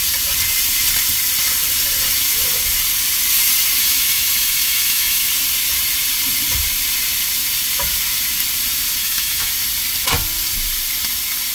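Pejerrey fillets sizzling steadily in olive oil and garlic in a small steel pan, with a utensil stirring them. About two-thirds of the way through comes one sharp knock, the loudest sound.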